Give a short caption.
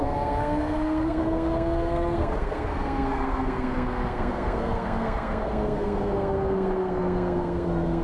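Yamaha R6 inline-four sport bike engine under way, heard from the bike itself.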